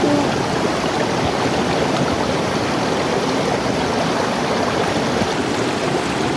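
A shallow rocky stream flowing and splashing over stones, a steady rush of water.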